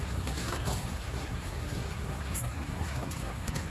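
Steady rush of a fast-flowing creek, mixed with a low, fluctuating rumble of wind on the microphone.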